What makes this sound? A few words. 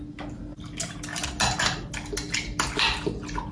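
ice cubes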